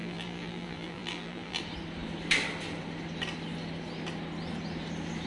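Dogs' claws clicking and tapping on masonry stairs: scattered short ticks with one louder knock about halfway through, over a steady low hum.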